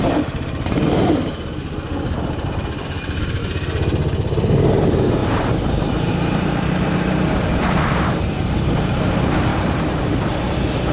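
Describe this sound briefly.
Arctic Cat 120 youth snowmobile's small engine running steadily under way.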